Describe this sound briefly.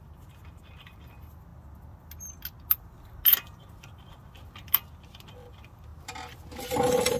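Scattered metallic clinks and clatter of tools and parts being handled.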